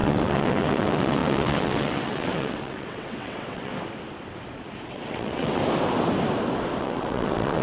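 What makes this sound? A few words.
ocean waves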